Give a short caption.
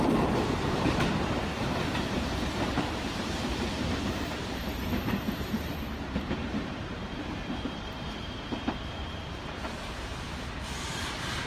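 Eight-car Seibu 20000 series electric train running past close by, its wheels clattering over rail joints.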